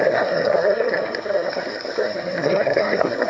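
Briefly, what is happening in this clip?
Scuba regulator exhaust bubbles heard underwater.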